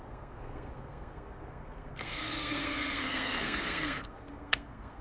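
Bosch power drill running for about two seconds as its bit bores into an HDPE plastic cutting board, starting about two seconds in, with its pitch sliding down as the bit bites. A single sharp click follows about half a second after it stops.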